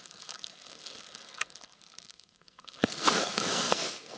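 Cloth sack rustling as it is gathered at the neck and lifted by gloved hands, with a few sharp clicks; the rustle swells loudest about three seconds in as the sack is hoisted up to be weighed.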